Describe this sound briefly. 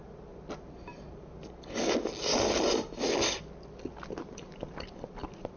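Close-miked chewing and wet mouth sounds of a man eating spicy knife-cut noodle soup.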